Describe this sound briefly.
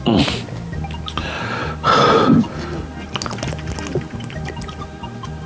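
A person drinking from a plastic water bottle: faint gulps and swallows with small clicks.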